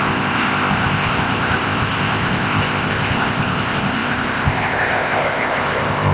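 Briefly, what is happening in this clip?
Steady outdoor background noise, an even rush with no distinct events.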